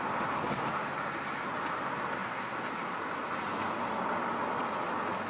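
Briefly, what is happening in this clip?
Steady road noise inside a moving car.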